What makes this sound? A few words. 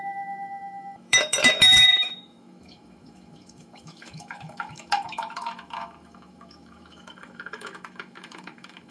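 glass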